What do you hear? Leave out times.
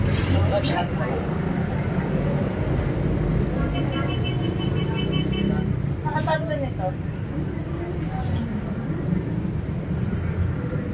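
Busy shop and street ambience: a steady low traffic rumble with background voices and a few short pitched toots, like vehicle horns.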